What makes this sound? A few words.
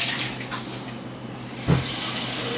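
faucet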